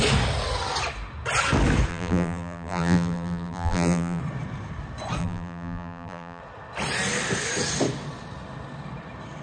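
Traxxas Sledge RC monster truck's brushless electric motor whining up under throttle, then a loud landing impact a little under one and a half seconds in, followed by several smaller thuds as the truck bounces. About six and a half seconds in, another short burst of rising motor whine.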